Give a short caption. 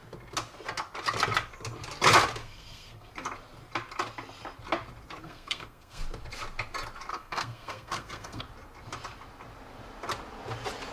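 Irregular clicks, scrapes and rustles of a wiring harness being handled and pulled against plastic interior trim.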